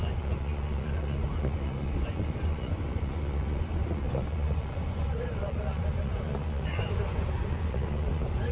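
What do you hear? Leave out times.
Steady low rumble of engine and road noise from a vehicle driving along a highway.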